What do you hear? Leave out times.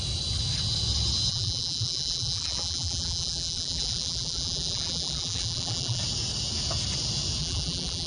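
A steady, shrill insect chorus of crickets over a low steady rumble, with a few faint clicks from a lug wrench turning the wheel's lug nuts.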